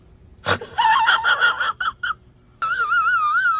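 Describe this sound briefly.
After a short silence, a man's high-pitched strained voice: a few short gasping, whimpering sounds.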